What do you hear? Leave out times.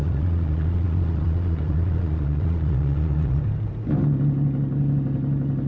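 International 9400 truck's diesel engine pulling on the road, heard from inside the cab.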